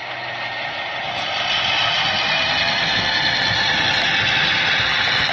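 Model railway diesel locomotive hauling passenger coaches, running past on the track with a steady mechanical rolling and motor noise. The noise grows louder about one and a half seconds in as the train comes close.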